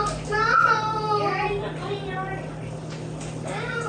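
A young child's high-pitched voice calling out in drawn-out, unclear sounds, louder in the first two seconds and then fainter, over a steady low hum.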